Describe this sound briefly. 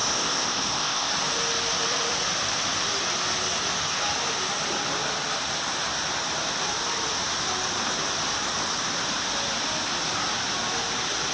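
Steady rushing hiss of water from a small garden waterfall and fog-misting sprays.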